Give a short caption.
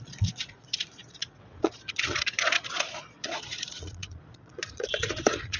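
Plastic wrapper on a six-shot firework cake crinkling and tearing as it is peeled off by hand, with scattered clicks and knocks as the cake is handled and set down.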